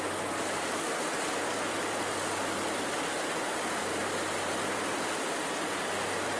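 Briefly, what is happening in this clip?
Heavy farm machinery running steadily and loudly.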